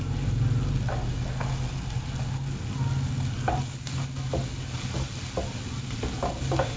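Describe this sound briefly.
Sliced onion and ginger sizzling in hot oil in a nonstick frying pan, with scattered small pops and clicks.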